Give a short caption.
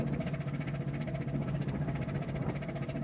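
Ship's diesel engine running steadily at cruising speed: a constant low drone with a strong unchanging hum.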